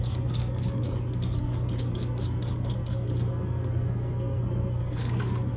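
Light metallic clicks and ticks as a nut is threaded by hand onto the push-in arm collar of a Floyd Rose tremolo bridge: a quick run of small ticks, then a short cluster about five seconds in. A steady low hum runs underneath.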